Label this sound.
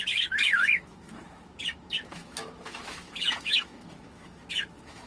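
pet bird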